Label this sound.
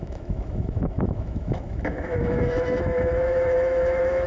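bicycle brake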